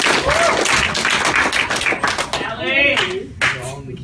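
A small audience clapping, many quick hand claps that thin out and stop about two and a half seconds in, with a voice heard briefly near the end.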